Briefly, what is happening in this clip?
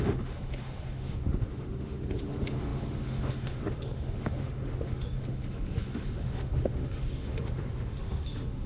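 Steady low drone of a motorboat engine running out on the lake, with scattered clicks and taps close by.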